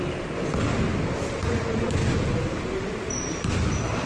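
Basketball bouncing on a hardwood gym floor: four sharp bangs at uneven intervals. A brief high squeak sounds about three seconds in.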